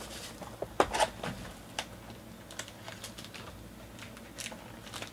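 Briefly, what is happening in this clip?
Cardboard trading-card box and its plastic wrapping being handled: soft rustling of plastic and scattered light taps and clicks as the box is opened and foil packs are pulled out.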